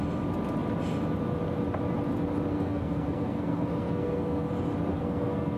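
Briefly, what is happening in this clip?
Steady cabin noise of a jet airliner descending on approach to land, heard from a window seat over the wing: turbofan engine and airflow noise with a steady hum.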